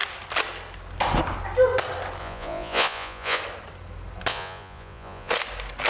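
Nerf foam-dart blasters firing in a mock battle: about a dozen sharp snaps at irregular intervals, some coming in quick pairs.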